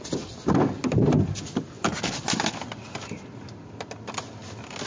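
Clicks and thuds as a Mahindra TUV300's door is opened and someone gets into the cabin, with the loudest knocks about a second in and another cluster of clicks past the two-second mark.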